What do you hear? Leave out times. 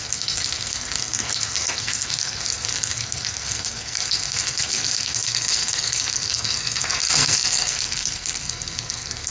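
Breaded salmon-and-avocado sushi roll frying in hot oil in a pan: a steady crackling sizzle.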